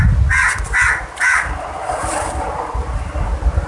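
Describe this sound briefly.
Crow cawing.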